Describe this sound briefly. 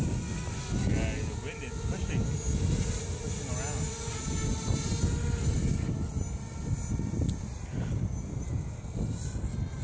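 Hobby quadcopter's electric motors and propellers whining in flight.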